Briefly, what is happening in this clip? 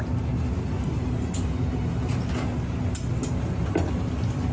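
A metal ladle scooping soup from a stainless tub and pouring it into a metal saucepan, with liquid dripping and splashing and a few light clinks of ladle on metal. A steady low kitchen rumble runs underneath.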